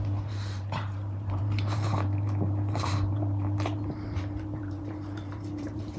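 A pug chewing and biting corn off the cob, with irregular crunching bites, over a low steady hum.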